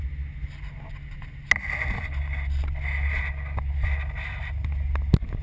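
Low steady rumble of a boat's engine, overlaid with knocks and rubbing from a thumb handling the camera: a sharp click about one and a half seconds in, scratchy rubbing after it, and another click near the end.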